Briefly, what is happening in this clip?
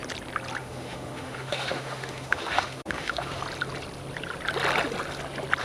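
Kayak paddle strokes.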